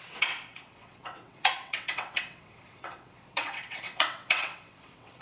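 Metal clanking and clinking as parts and tools are handled on an oil burner's sheet-metal housing during its teardown: about a dozen sharp, irregular knocks, each with a short metallic ring.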